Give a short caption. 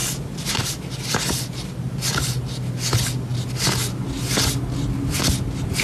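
2018 Topps Heritage baseball cards being slid one by one through a hand-held stack.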